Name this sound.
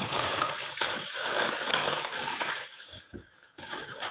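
plastic bag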